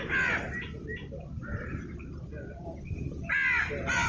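Crow cawing: a harsh call just after the start, then two more in quick succession near the end, with faint chirps of smaller birds in between.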